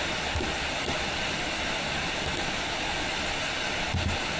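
A handful of faint, short clicks from a computer mouse and keyboard, over a steady low hiss.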